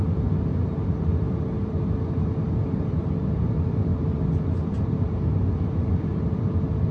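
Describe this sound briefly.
Steady in-flight cabin noise of an Embraer ERJ-170 jet: a constant rush of airflow and engine drone from its wing-mounted turbofans, with a steady hum tone running through it and a few faint clicks.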